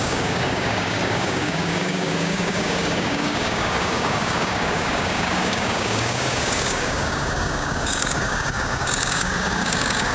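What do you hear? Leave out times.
Cars driving along a city road: a steady rush of engine and tyre noise as the sedans pass.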